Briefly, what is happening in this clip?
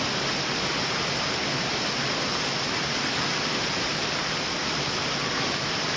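Steady rush of running water in an indoor water park, from water pouring down the slides and churning in the splash-down runouts, with faint voices in the background.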